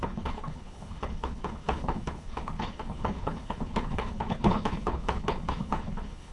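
Boring bar of an HP 106 high-pressure hot tapping machine being wound out by hand: a run of quick clicks, several a second, that stops about six seconds in.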